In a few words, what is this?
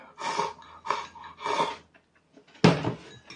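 slurping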